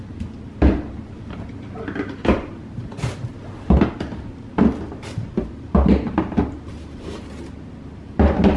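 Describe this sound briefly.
Plastic bottles, spray cleaners and other supplies knocking and clattering as they are lifted out of and set back into an under-sink cabinet.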